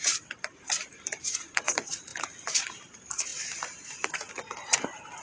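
Raindrops tapping irregularly on an umbrella overhead, over a faint steady hiss of light rain.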